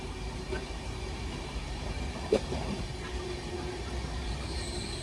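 Passenger train running over a river bridge: a steady low rumble of wheels and carriage, with a single sharp click about two and a half seconds in.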